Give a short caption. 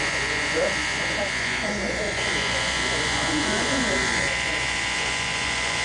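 Andis Ceramic electric hair clipper with a 000 blade running with a steady buzz as it cuts hair at the nape against a comb. The buzz swells and eases as the blade moves through the hair.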